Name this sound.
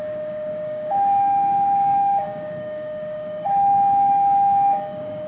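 level crossing alarm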